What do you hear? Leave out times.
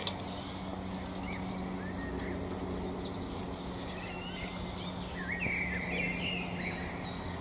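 Garden rake scraping through loose soil, with songbirds chirping and the steady drone of a passing aeroplane slowly fading.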